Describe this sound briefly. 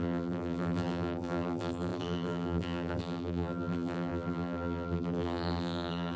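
Table tennis balls clicking off bats and tables at an irregular pace, several rallies overlapping, over a steady background din in a large, echoing hall.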